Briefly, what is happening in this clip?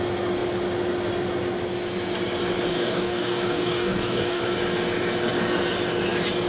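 Small bandsaw running with a steady motor hum as its blade cuts a circular bowl blank out of a slab of fresh green wood.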